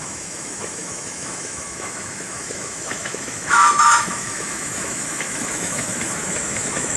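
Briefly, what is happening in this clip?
Miniature steam locomotives drawing nearer, with a steady hiss of steam that grows louder.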